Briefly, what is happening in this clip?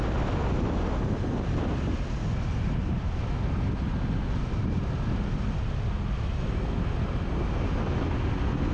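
Motorbike riding along a road: wind buffeting the microphone over steady engine and road noise.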